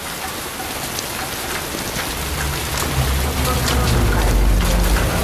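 Steady rain hiss with scattered ticks of falling drops. A deep low rumble swells in about halfway through and is loudest near the end.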